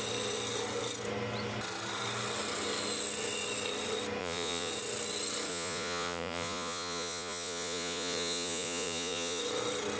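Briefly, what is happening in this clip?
A hand-held turning tool cutting along an arbutus blank spinning on a wood lathe.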